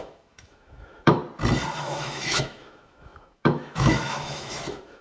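Metal bench plane taking shavings along the edge of a hardwood board: two full strokes, each starting sharply and lasting about a second and a half, with the end of an earlier stroke just at the start.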